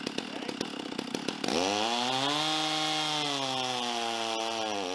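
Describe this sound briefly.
A mildly ported Stihl MS460 Magnum two-stroke chainsaw, with a bark-box exhaust and gutted muffler, is loud as it fires up and runs unevenly with irregular popping.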